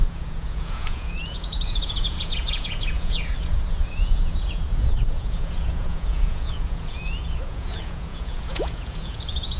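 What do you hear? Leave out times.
Small songbirds singing in repeated trilled phrases with scattered short chirps, over a steady low rumble, with a couple of sharp clicks.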